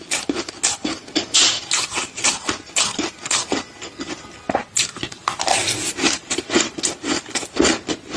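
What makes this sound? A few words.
ice chewing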